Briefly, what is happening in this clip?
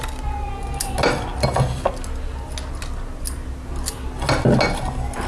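Small, sharp clicks and taps of fingers picking chopped onion and chillies out of a small steel bowl and dropping them into crisp puri shells on a plate.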